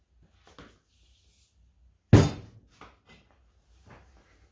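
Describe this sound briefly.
A power tool runs steadily.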